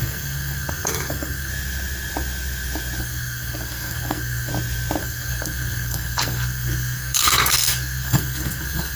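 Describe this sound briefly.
Scattered small clicks and taps of plastic and metal as the air filter housing of a Honda Vario 125 scooter is worked loose by hand.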